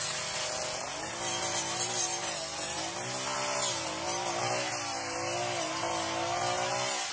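Small brush cutter engine running hard, its pitch wavering up and down over and over as it works. It cuts in suddenly and stops suddenly about seven seconds in.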